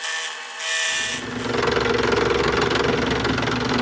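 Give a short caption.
Drill press running with an end mill, used as a makeshift milling machine.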